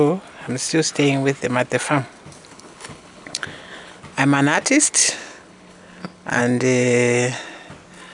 Harmony, Choma, Zambia - My Mum inspired me...
Esnart Mweemba is an artist and craftswomen, researcher and trainer from Choma Zambia and belongs to the BaTonga. We made these recordings in Esnart’s studio on her farm in Harmony (between Choma and Monze). So we had plenty of material and inspiration around us to go into detail in our conversation; and we did. Esnart shares her knowledge and experience with us, especially about traditional beadwork. She did extensive research in this field, which she gathered in interviews with elders... here she tells how she learnt her art from her mum who was blind...
14 November 2012